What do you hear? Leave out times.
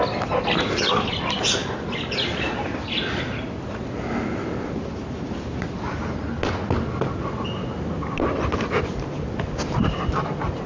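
A dog panting and breathing hard during rough play.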